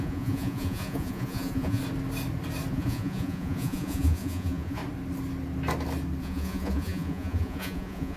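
Kitchen handling sounds: scattered light clicks and rubbing as chocolate chunks and nuts are spread over batter in a baking pan, with a few sharper knocks about halfway through, over a steady hum.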